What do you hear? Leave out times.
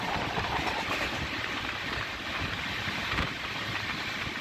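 A train running along the track, heard from aboard.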